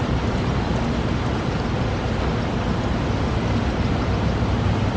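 Steady outdoor background noise: a low rumble under an even hiss, with no distinct calls or knocks.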